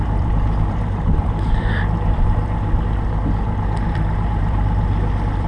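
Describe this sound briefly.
Fishing boat's outboard engine running steadily at low speed.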